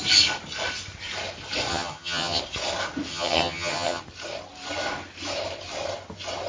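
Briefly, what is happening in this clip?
Cow being milked by hand.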